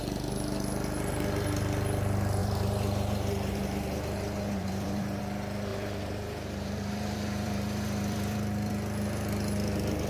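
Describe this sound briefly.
Walk-behind gas lawn mower running steadily while cutting grass. Its engine note holds one pitch, with the loudness rising and falling gently as the mower moves nearer and farther across the lawn.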